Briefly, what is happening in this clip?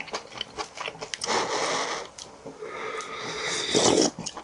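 Close-miked eating: wet chewing and mouth clicks.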